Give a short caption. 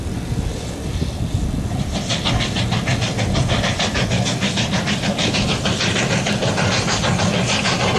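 Southern Pacific 4449, a GS-4 4-8-4 steam locomotive, working at speed with fast, even exhaust chuffs over the low rumble of the train.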